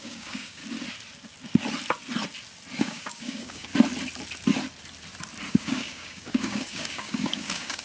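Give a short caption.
Rice being stirred and turned with a wooden spatula in a metal pot.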